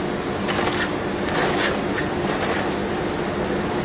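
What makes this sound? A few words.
factory machinery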